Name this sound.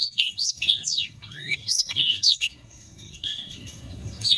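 canary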